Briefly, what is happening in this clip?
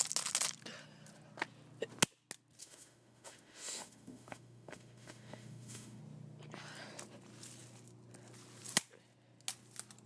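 Sharp, scattered cracks and knocks of a phone being stamped on and struck against stone.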